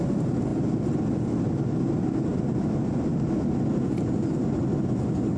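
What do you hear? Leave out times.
Steady cabin noise of an Airbus A340-300 in flight, heard inside the cabin at a window seat over the wing: an even, low rumble of the CFM56 engines and rushing airflow.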